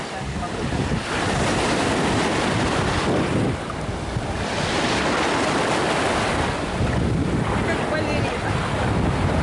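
Small sea waves breaking and washing up the sand at the shoreline, the rush of foamy surf swelling and easing with each wave, with wind buffeting the microphone.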